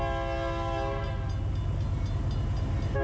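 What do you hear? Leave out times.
An approaching diesel locomotive's air horn sounds the grade-crossing signal over a low engine rumble.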